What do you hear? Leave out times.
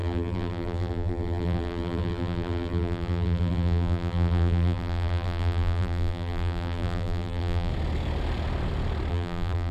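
Piper Cherokee's piston engine and propeller running steadily, heard from a camera mounted on the tail stabilator, a constant low drone with a rushing noise over it.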